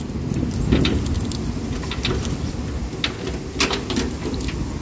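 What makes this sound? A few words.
keys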